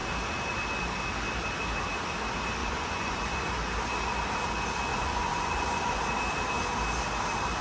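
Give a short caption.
Interior running noise of a Honolulu Skyline driverless metro car in motion: a steady rumble from the wheels and running gear.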